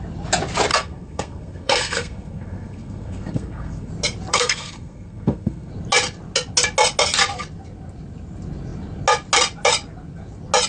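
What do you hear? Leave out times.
Cutlery and dishes clinking, in short irregular clusters of sharp knocks and brief scrapes.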